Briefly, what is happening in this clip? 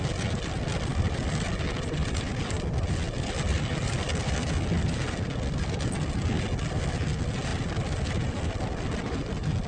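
Car driving, heard from inside the cabin.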